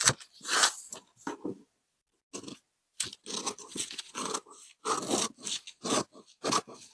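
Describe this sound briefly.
Scissors cutting through pattern paper: a run of quick snips and paper crunches.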